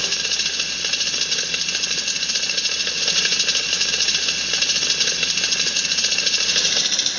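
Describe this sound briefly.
Standing steam cogwheel locomotive hissing steam, with a fast, even mechanical rattle from its machinery.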